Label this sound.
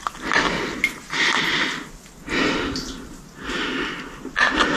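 water splashing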